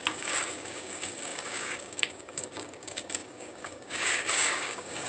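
Wet floral foam being crushed by rubber-gloved hands in a sink of soapy water: irregular wet crackling and sloshing, with louder swells about three and a half seconds in and near the end.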